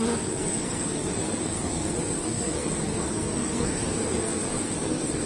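Honey bees buzzing at a colony clustered on a branch: a steady low hum, with a single bee droning close by about a third of half a second in. A steady high hiss runs underneath.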